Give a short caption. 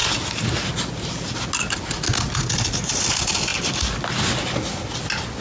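A knife blade shaving a dried cake of cleaning paste.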